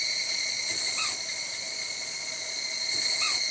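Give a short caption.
Fairy pitta giving its alarm call.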